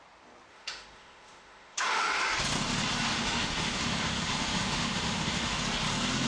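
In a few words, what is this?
car engine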